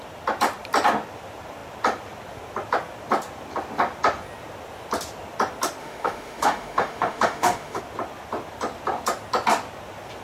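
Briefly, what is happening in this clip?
A Chihuahua's claws clicking and tapping on hard surfaces as it paws at the tabletop: a long run of sharp clicks at irregular intervals, some in quick pairs.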